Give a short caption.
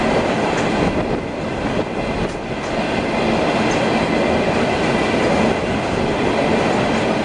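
Freight train of tank cars rolling past: a steady rumble of wheels on rail, with repeated clickety-clack as the wheels cross rail joints.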